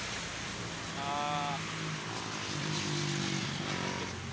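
Road traffic: passing vehicles' engines, as a steady hum with a short higher tone about a second in.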